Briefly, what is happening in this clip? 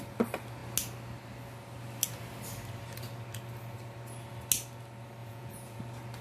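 Scattered small clicks, taps and rustles of hands handling wires and small tools on a workbench, over a steady low hum.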